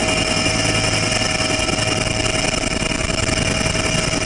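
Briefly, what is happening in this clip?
A helicopter flying past with its rotor blades beating.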